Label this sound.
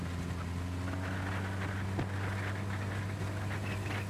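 outboard motor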